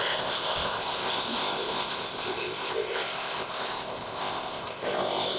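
Wooden matchsticks catching fire one after another, their heads flaring with a steady hiss and faint crackling.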